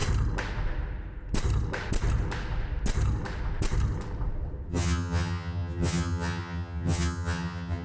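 Rapid semi-automatic fire from an Edgun Leshiy 2 PCP air rifle in 6.35 mm: nine sharp shots, roughly one a second, with a short pause after the first. Each shot is followed by a short echo.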